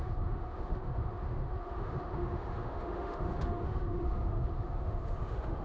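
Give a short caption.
Wind rushing over the microphone of a camera on a moving bicycle, under a steady droning hum.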